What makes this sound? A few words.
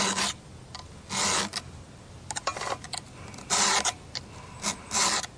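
file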